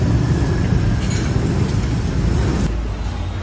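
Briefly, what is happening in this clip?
Street traffic noise.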